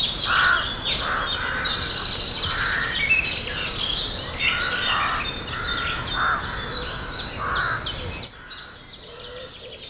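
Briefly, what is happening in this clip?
Many songbirds singing at once, a dense chorus of overlapping chirps, trills and whistles.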